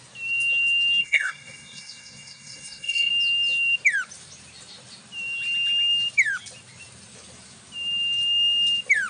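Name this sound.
iora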